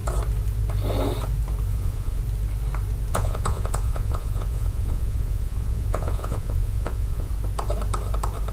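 Stylus tapping and scratching on a drawing tablet as an equation is handwritten: faint, irregular clicks in small clusters, over a steady low electrical hum.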